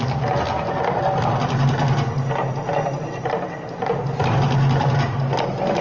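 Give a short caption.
The Mirage volcano show at full eruption: a loud, continuous mix of its amplified soundtrack with fast, rattling drumming and the rush of the gas fire effects.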